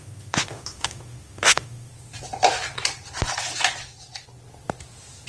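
Handling noise: a series of sharp clicks and knocks with some rustling, the loudest click about three seconds in, over a faint steady low hum.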